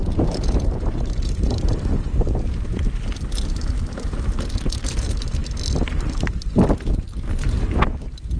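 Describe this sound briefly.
Dartmoor Primal 29er hardtail mountain bike descending a dirt trail: steady tyre rumble and wind rushing over the camera microphone, with scattered knocks and rattles from the bike over bumps and rollers.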